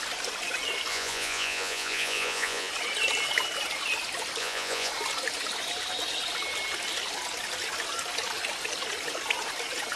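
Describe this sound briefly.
Water trickling and splashing steadily into a pond, with a few short high chirps now and then.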